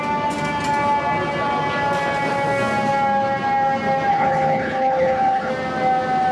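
Roosevelt Island aerial tram's cabin and cable machinery giving a loud, steady whine that falls slowly in pitch as the cabin slows on its approach to the station.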